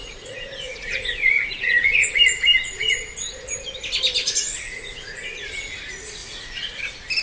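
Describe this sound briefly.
Songbirds singing in a spring chorus: overlapping quick runs of repeated high notes and trills, one phrase following another without a break.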